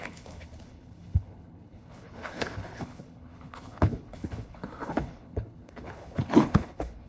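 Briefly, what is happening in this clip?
Cardboard shipping boxes being opened by hand: tape torn and peeled off, with cardboard scraping, rustling and knocking against the desk in irregular bursts.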